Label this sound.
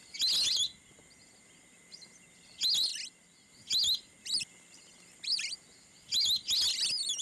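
whistling duck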